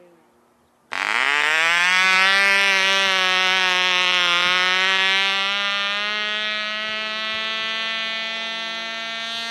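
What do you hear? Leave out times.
Tiny .049 two-stroke model engine buzzing at a high pitch with its propeller.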